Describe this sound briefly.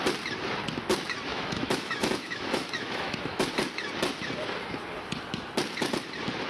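Aerial fireworks bursting in rapid succession.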